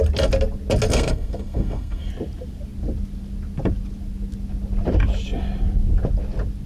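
Sharp knocks and handling noises on a small fishing boat as a hooked fish is brought in, over a steady low rumble and a faint low hum.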